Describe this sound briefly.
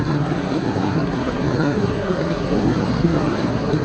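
Steady wind rush over the microphone of a small camera riding on an EasyStar 2 foam RC plane in flight.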